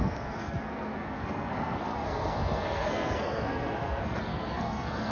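Steady outdoor street noise: a low rumble of distant traffic with wind on the microphone.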